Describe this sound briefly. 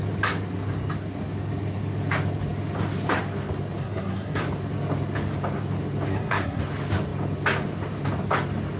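Indesit IDC8T3 8 kg condenser tumble dryer running: a steady motor and drum hum.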